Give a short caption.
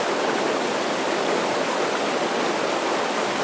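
Fast river rapids rushing over rocks: a steady, even rush of white water.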